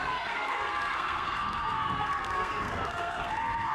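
A group of baseball players yelling and cheering together, many voices held at once without a break, celebrating a run scored at home plate.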